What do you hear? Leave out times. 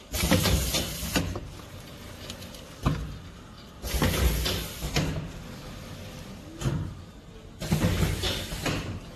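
Five-lane powder stick-pack fill-and-seal machine running through its cycle.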